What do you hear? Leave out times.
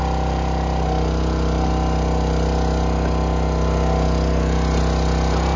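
Gas engine of a County Line 25-ton hydraulic log splitter running steadily as it drives the ram, with three sharp cracks as logs split on the wedge.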